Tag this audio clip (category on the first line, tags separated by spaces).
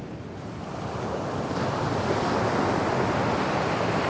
Soundscapes > Nature
seaside water soundscape wind natural portugal nature loop ambience waves relaxation saomiguel environmental ocean fieldrecording coastal shore sea azores foam praiadosmoinhos beach sand stereo marine surf